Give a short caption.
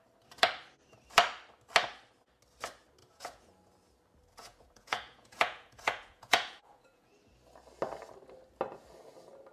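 Knife chopping sweet potato into small cubes on a chopping board.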